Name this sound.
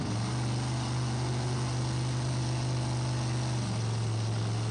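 truck engine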